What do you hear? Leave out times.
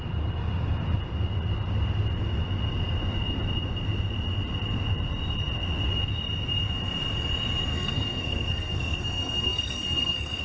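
Double-stack intermodal container train rolling past: a steady rumble of wheels on the rails.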